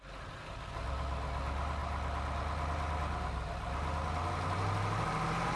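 Truck engine sound idling steadily, rising slightly in pitch near the end. The sound is laid over the pictures: the trucks on screen are toys.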